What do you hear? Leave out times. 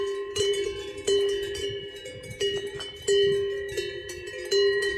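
Neck bells on several grazing cows clanking in an uneven, unbroken jangle, their ringing tones overlapping.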